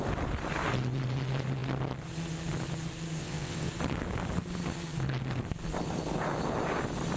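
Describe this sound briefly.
Eight brushless motors and 10-inch propellers of a 3D-printed octocopter in flight, heard from its onboard camera.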